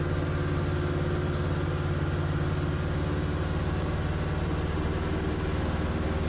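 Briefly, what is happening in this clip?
Robin DR400 light aircraft's piston engine and propeller droning steadily, heard from inside the cabin in cruise flight.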